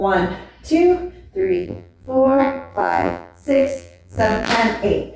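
Mostly a woman counting the beats aloud in time, with one sharp slap about four and a half seconds in: a hand striking the hip as the percussive hit of a flamenco tangos marking step.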